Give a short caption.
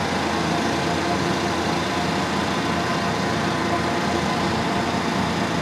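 Mobile crane's diesel engine running steadily under load while it hoists a large water tank.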